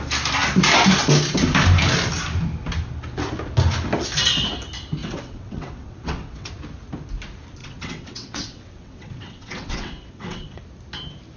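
A dog dragging a long, twiggy stick over a hardwood floor: scraping and clattering of the twigs against the wood, loudest in the first couple of seconds, then scattered taps and knocks that grow fainter.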